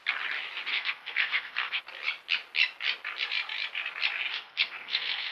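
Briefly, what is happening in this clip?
Red foxes chattering.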